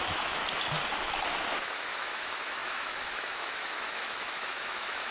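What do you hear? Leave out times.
Heavy rain falling on the tent, heard from inside it as a steady hiss.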